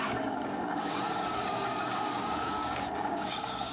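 Small electric turret-traverse motor and gearbox of a 1:16 RC M5A1 Stuart tank whining as the turret rotates. The thin whine starts about a second in and stops about a second before the end, over a steady low hum.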